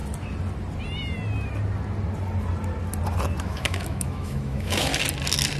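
A kitten gives one short, high mew about half a second in, while kittens eat dry kibble from a foil packet: light crunching and clicking, then the foil rustling and crinkling loudest near the end.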